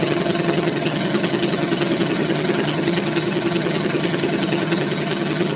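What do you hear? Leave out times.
Cold start of a 125cc ATV engine after months of sitting.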